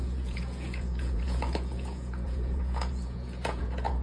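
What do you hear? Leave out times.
A beagle crunching dry kibble from a stainless steel bowl, a run of irregular crunches and small clicks as it chews and picks up more food.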